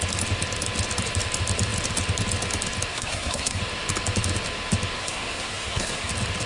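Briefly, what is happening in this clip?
Typing on a computer keyboard: a long run of fast, uneven key clicks with a few short pauses, faint, over a steady low hum.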